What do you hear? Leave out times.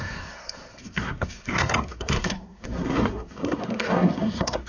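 Irregular clicks, knocks and metallic rattles of hand work on the rear seatbelt's bolted hardware in a car interior.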